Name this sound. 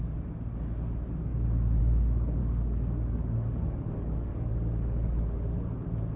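rumble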